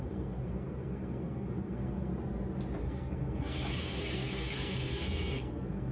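Water running from a kitchen tap for about two seconds, starting a little past halfway and cutting off sharply, over a low steady hum.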